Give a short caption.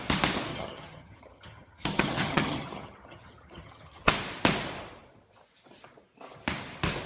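Boxing gloves punching a heavy bag: quick combinations of several hard thuds each.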